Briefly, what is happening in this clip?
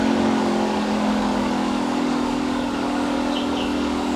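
Small model aircraft engine powering a garden-railway Bo-Bo locomotive, running steadily under load while hauling a long goods train, its pitch wavering slightly.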